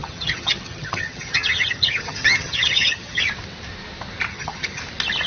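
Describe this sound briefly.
Budgerigars chattering and squawking, a steady stream of short, high-pitched calls.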